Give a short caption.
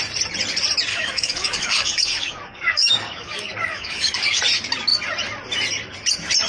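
Caged conures calling.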